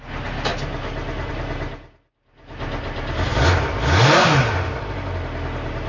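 Suzuki GSX-R 400cc inline-four motorcycle engine in a kart running at idle, revved once about three and a half seconds in, its pitch rising and falling back. The sound drops out completely twice for a moment.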